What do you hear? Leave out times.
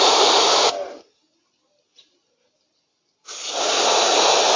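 Pressure washer jet spraying water onto the split air conditioner's indoor unit to clean it, in two bursts.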